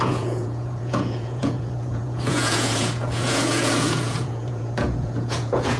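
A clear plastic case of wooden rubber stamps sliding across a tabletop: two faint scraping rubs in the middle, with a few light clicks of the case being handled.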